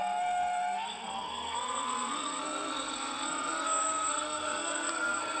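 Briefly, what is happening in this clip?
Electric motors of an RC Hunter-Killer Aerial model tricopter spinning the propellers in its ducted fans: a brief whine that winds down.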